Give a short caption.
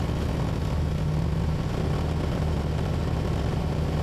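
Tractor engine running at a steady speed while plowing snow, a constant low engine note throughout, with a couple of faint brief clicks.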